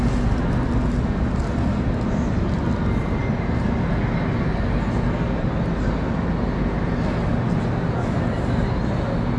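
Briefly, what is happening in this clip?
City street traffic: a steady low rumble of engines and tyres from vehicles passing on a busy road, with voices of passers-by mixed in.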